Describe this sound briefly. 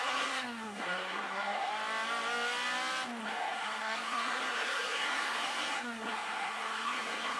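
Renault Clio Sport's four-cylinder engine at full race effort, heard from inside the cabin: it revs up hard again and again, each climb cut by a short break at the gear change, with the revs falling and blipping through downshifts into the bends.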